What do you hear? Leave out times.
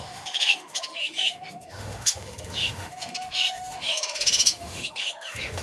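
Budgerigars chirping and chattering in short repeated bursts, with wing flutters and rustling close to the microphone.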